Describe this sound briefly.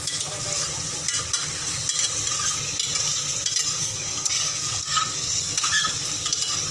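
Sea cucumbers sizzling in a stainless steel pot as a metal ladle stirs them, a steady frying hiss.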